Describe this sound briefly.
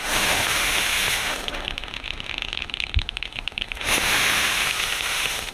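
Small heart-shaped ground fireworks going off one after another.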